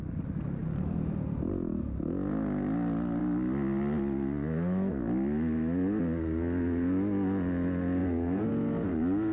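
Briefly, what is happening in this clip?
Yamaha motocross bike engine revving hard at race pace.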